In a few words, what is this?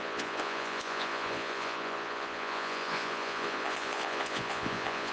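screw terminal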